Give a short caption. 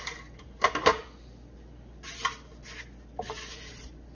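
KitchenAid Professional 5 stand mixer's motor running steadily with its flat beater creaming cream cheese and sugar.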